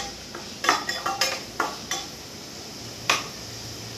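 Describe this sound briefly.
Spatula stirring and scraping in a steel pan, with irregular knocks against the metal and a frying sizzle underneath.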